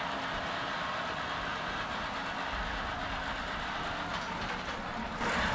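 Mk IV tank's engine running steadily with a low rumble. About five seconds in it gets louder and brighter, as heard from inside the hull beside the belt-driven radiator fan.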